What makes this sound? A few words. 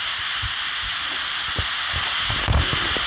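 ambient noise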